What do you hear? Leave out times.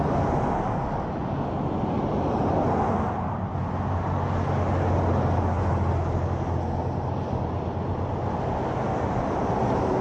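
Road traffic noise: a steady outdoor roar of passing vehicles.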